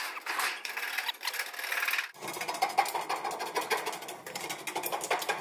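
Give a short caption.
Aviation snips cutting thin sheet-metal flashing: a rapid, uneven run of snipping and scraping strokes with brief pauses.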